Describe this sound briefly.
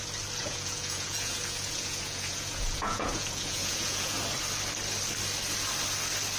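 Prepared masala paste sizzling as it hits hot oil in a stainless steel karahi, being scraped in and spread with a spatula.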